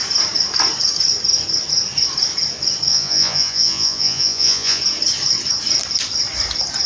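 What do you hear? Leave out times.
Insect chirping.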